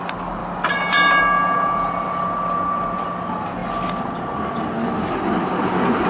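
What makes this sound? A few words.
streetcar gong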